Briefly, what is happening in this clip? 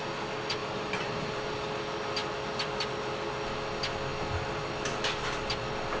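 Vegetables frying in hot oil in a stainless steel frying pan with a steady sizzle.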